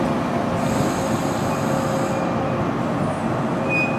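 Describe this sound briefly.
JR Kyushu 415-series electric train running along a station platform, wheels on rail with a steady whine.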